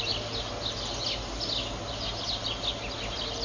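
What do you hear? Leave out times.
Small birds chirping and singing continuously in quick, high notes, over a low steady rumble.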